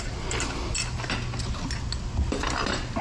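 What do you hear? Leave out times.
Scrap metal pulled from the water by a fishing magnet (rebar and bike spokes), clinking and clanking irregularly as it is handled. A few sharper knocks come through.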